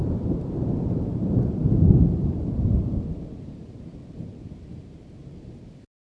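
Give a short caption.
Wind buffeting an outdoor microphone: a low, gusty rumble with no steady tone.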